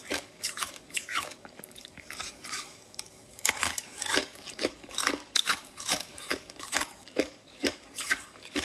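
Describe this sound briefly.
Hard ice being bitten and chewed.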